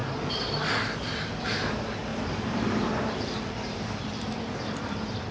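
Birds squawking a few short calls over a steady bed of city noise, the calls clustered in the first half.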